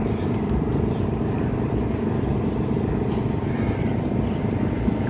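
A steady low engine drone, like a motorboat's, runs under faint splashing and dripping as a wet nylon gill net is hauled by hand out of the water into a wooden canoe.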